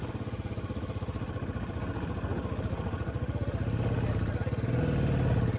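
Motorcycle engine running under way, with a steady, fast pulse of firing strokes. Its pitch climbs and dips in the last couple of seconds as the revs change.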